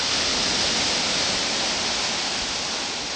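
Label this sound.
ocean waves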